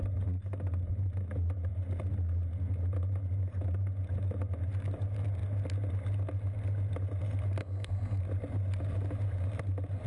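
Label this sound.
wind rumble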